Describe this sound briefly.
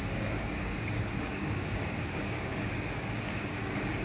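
Minced beef with tomato frying in hot oil in a pan, a steady sizzle with faint crackles, while a spatula stirs it.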